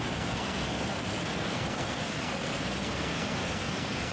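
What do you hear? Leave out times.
Mountain waterfall in full flow, pouring down a narrow rock gorge: a steady, loud rush of falling water that never lets up.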